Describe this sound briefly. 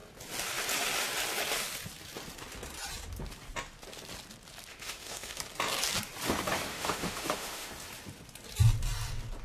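Foil trading-card pack wrappers being crumpled and torn, with scattered clicks and taps of cards being handled.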